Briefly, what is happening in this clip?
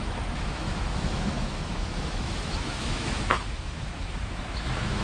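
Small waves washing onto a sandy beach.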